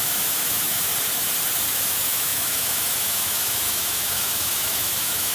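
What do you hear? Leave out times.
Automatic tunnel car wash running: steady rush of pumps and water spraying over a car, with faint machine hums.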